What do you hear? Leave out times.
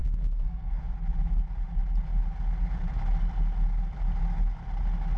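2013 Toyota FJ Cruiser driving on a snow-covered road, heard from a camera mounted outside on its body: a steady deep rumble of wind and road noise over the engine, with a constant hum.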